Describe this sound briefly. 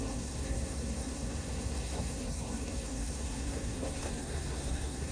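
A CRT TV's plastic back cover being handled.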